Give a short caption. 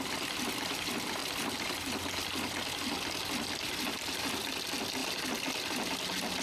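Small 4-inch Rider hot air pumping engine running, its pistons and linkage clattering in a fast, steady rhythm, with water splashing from its outlet pipe into a bucket.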